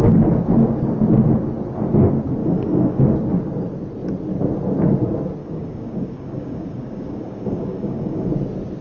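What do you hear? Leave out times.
Thunder.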